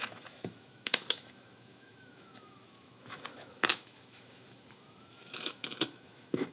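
Irregular light clicks and taps of small cut art-glass mosaic pieces being picked up and set down on the glass backing, with the glue bottle handled between them.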